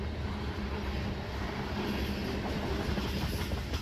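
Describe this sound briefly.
Freight train of tank cars rolling steadily past at close range: a continuous rumble of steel wheels on the rails.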